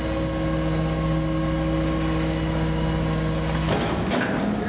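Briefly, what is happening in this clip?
Packer cycle of a Pak-Mor rear-loader garbage body on a gasoline GMC C7500: the engine and hydraulics run steadily as the blade sweeps the hopper.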